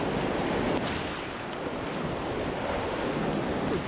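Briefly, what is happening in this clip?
Whitewater rapids rushing and splashing around an inflatable kayak as it runs through them.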